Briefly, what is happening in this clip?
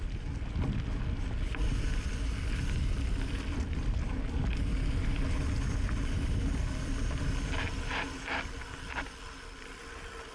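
Wind buffeting a GoPro Session's microphone during a mountain-bike descent on a dirt singletrack, mixed with the rumble of the tyres and the bike rattling over the trail.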